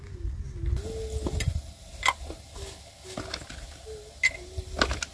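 Glass jar and plastic lid being handled, giving a few sharp clicks and taps spaced a second or two apart, over a faint wavering hum.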